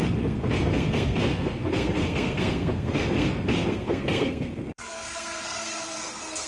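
Covered freight wagons of a goods train rolling past close by, a loud rumble with the wheels clicking over the rail joints. It cuts off suddenly about five seconds in, giving way to a quieter end-screen sound with a few held tones.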